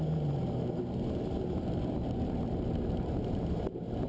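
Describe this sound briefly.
Diesel drag-racing pickup's engine heard from inside the cab. It runs steadily at low revs.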